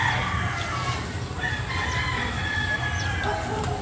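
Chickens calling faintly, with several drawn-out crowing calls from a rooster, over a low steady background.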